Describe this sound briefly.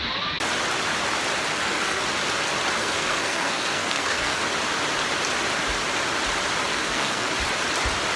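Rain falling steadily on foliage and wooden decking, a dense even hiss.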